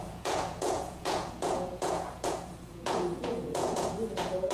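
Chalk writing on a blackboard: a quick series of sharp taps and short scratches, about two or three a second, as Korean characters are written out.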